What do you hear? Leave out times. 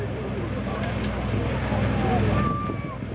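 Fendt 514C tractor engine running steadily under load while driving a Claas Liner 2900 twin-rotor rake through cut grass.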